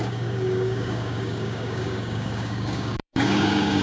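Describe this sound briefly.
Off-road SUV engine running steadily at low revs as the vehicle crawls through snow.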